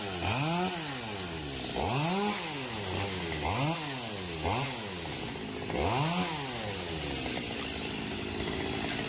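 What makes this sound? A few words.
chainsaw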